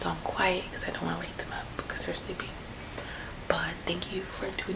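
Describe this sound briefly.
A woman's voice speaking softly, words too quiet to make out.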